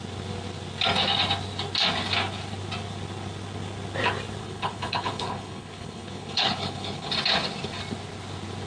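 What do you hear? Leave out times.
A kitchen utensil stirring and scraping in a pan, with scattered sharp clinks against the metal, over a faint steady low hum.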